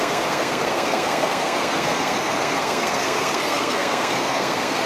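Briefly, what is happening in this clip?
Heavy hailstorm: a loud, steady rush of hailstones pelting down thickly.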